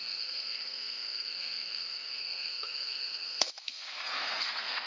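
A single rifle shot about three and a half seconds in, one sharp crack over a steady high-pitched chorus of calling frogs; the chorus briefly dips after the shot, then comes back.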